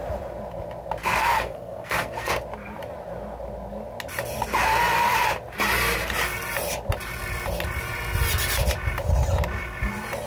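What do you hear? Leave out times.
Small electric motors and gearboxes of a toy RC wheel loader whirring in about six short bursts as it drives and works its bucket in sand, with rubbing and scraping.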